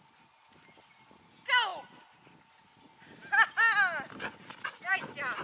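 A dog barking in short, high yelps: one falling bark about one and a half seconds in, a quick run of barks around four seconds, and a few more near the end.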